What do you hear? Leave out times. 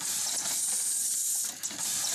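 JAM JN10SD fully automatic wire crimping machine running continuously.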